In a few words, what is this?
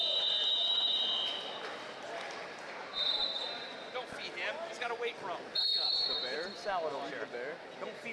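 whistle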